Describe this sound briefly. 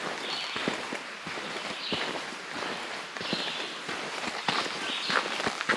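A hiker's footsteps on a forest trail: an irregular crunching and crackling of steps.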